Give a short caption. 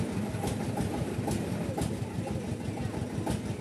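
Busy roadside background.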